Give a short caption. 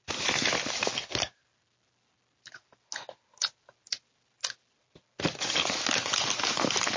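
Hands rummaging in crinkly packaging.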